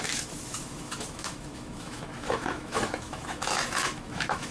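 Packaging of a small wax warmer being opened by hand: scattered soft clicks and rustles, with a denser stretch of rustling about three and a half seconds in.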